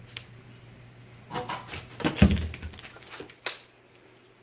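Handling noise of welding leads and a clamp meter being moved about: light rustles and knocks, with a sharp click about three and a half seconds in. A faint steady hum runs underneath.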